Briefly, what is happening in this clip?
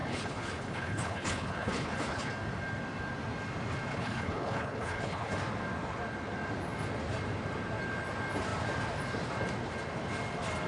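Double-stack intermodal freight cars rolling past on steel rails: a steady rumble and rattle of wheels.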